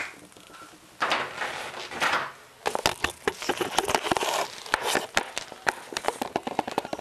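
Handling noise on the camera's microphone: rustling and rubbing, then a quick, irregular run of clicks and knocks. The camera is being fumbled and bumped by hands in padded boxing gloves.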